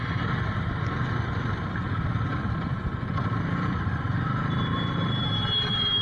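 Avenger motorcycle riding at road speed, its engine running under a steady rush of wind and road noise. A thin, steady high tone joins about two-thirds of the way in.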